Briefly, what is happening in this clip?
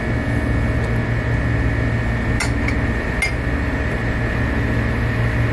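Steady mechanical hum with a faint high whine.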